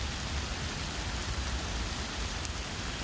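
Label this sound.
rain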